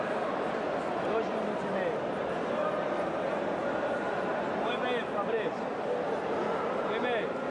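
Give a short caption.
Steady, loud babble of a crowd of spectators and coaches talking and shouting over one another, many voices overlapping with short shouts standing out.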